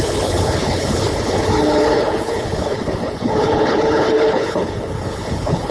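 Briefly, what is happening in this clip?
Passenger train running, wheels rumbling and clacking over the rails.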